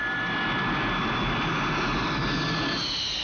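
Rocket belt (jetpack) in flight: a steady, rushing hiss with a high whistle. About two and a half seconds in, the whistle gives way to a falling whine.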